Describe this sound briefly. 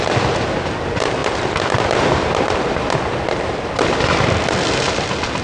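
Aerial fireworks display: shells bursting and launching.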